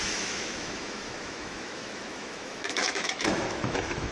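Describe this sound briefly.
Aerial fireworks display.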